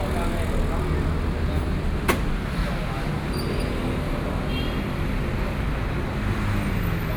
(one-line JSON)
{"title": "Changchun Rd., Zhongshan Dist. - on the Road", "date": "2014-01-20 16:26:00", "description": "Walking on the road, （Changchun Rd.）Traffic Sound, Binaural recordings, Zoom H4n+ Soundman OKM II", "latitude": "25.06", "longitude": "121.53", "timezone": "Asia/Taipei"}